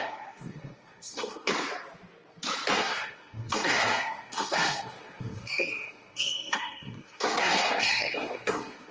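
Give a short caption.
Squash ball being struck and hitting the court walls.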